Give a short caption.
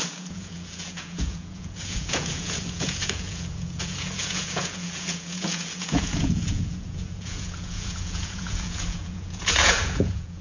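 Plastic bubble wrap crinkling and crackling as a box is wrapped in it by hand.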